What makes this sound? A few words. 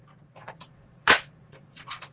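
toy dart blaster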